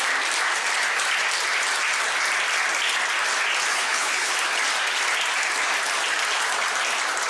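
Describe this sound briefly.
A roomful of people applauding steadily.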